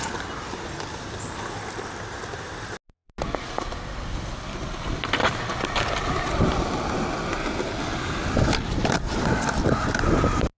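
Skateboard wheels rolling on concrete, a steady rumble, with several sharp clacks of the board striking the ground. The sound drops out briefly twice.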